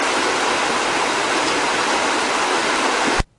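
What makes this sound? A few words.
static noise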